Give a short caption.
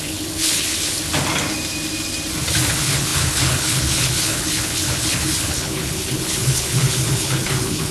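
Food sizzling hard in a wok over a high gas flame as it is stir-fried, with a metal spatula scraping and clicking against the wok. The loudness jumps up and down abruptly several times.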